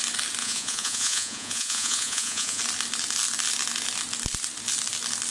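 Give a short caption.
MIG (gas-shielded) welding arc from a Power Mig 500 welder.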